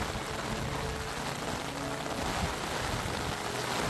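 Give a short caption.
Heavy typhoon rain pouring and spattering on hard surfaces, a steady loud hiss.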